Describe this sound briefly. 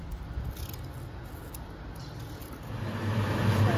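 Light clicks and scrapes of a hand peeler and knife working raw green mangoes, over a low rumble.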